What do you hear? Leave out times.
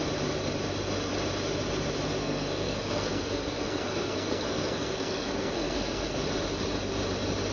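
Tu-142 anti-submarine aircraft's turboprop engines and contra-rotating propellers, a steady loud drone with a constant low hum, heard from inside an aircraft in flight.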